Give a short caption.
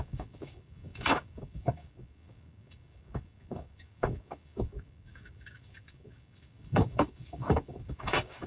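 Scattered knocks and clicks of objects being handled and set down, with brief rustling in between.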